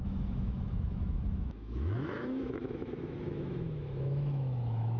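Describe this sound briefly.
Cadillac CTS-V's supercharged 6.2-litre V8 breathing through a Corsa X-pipe and Corsa mufflers, heard from inside the cabin. It accelerates hard through several gears, the pitch climbing and dropping back at each upshift.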